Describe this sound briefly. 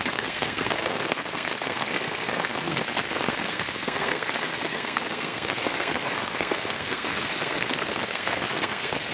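Heavy downpour: a steady hiss of rain pouring onto roofs, foliage and standing water on the ground.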